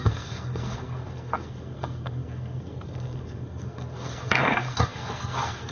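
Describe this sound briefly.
Hands mixing and pressing crumbly flour-and-ghee dough in a stainless steel bowl: dough rubbing and squashing against the metal, with a few light knocks of the bowl, as water is added to bind it.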